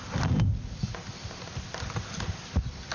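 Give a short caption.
Irregular low thumps and a few sharp knocks of equipment being handled at a lectern, picked up through the lectern's microphone.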